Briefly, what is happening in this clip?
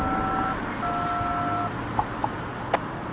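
Steady road-traffic noise from vehicles passing close by.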